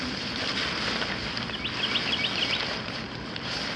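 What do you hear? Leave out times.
Nylon tent fabric rustling and flapping as it is pulled from its bag and shaken out.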